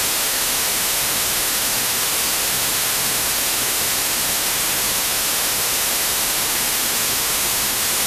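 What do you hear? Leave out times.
Loud, steady static hiss with no speech under it.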